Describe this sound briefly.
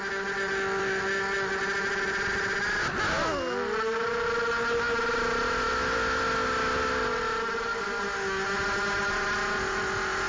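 250-size FPV racing quadcopter's electric motors and propellers whining, heard from its onboard camera. The pitch rises and falls with throttle.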